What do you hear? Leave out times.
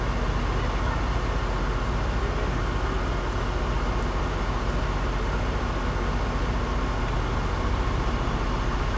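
Steady low hum and rumble of vehicle engines and road traffic.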